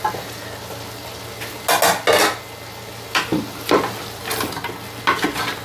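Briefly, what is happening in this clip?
Wooden spatula pushing cut carrots, potatoes and chicken around a large aluminium cooking pot.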